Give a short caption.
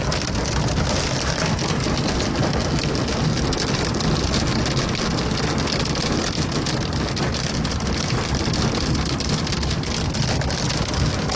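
Heavy rain hitting a car's windshield and roof, heard from inside the cabin while driving on a wet road.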